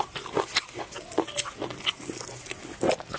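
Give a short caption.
Close-miked eating of spiced sheep's head meat: a continuous run of wet chewing, biting and smacking with sharp crunchy clicks.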